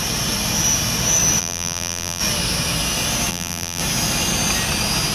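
Kolibri Hellfire toy quadcopter's small motors and propellers whirring in flight, a high whine that drifts up and down in pitch over a steady hiss.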